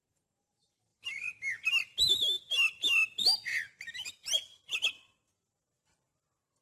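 Oriental magpie-robin singing one varied phrase of whistled notes mixed with sharp clicking notes. The phrase starts about a second in and lasts about four seconds.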